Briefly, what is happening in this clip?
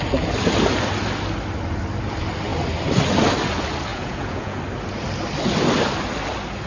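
Wind buffeting the microphone over the rush of river water at the shallow, stony bank, rising and falling in slow swells.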